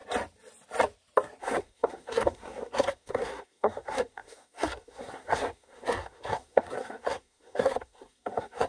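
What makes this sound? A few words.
woodworking hand tool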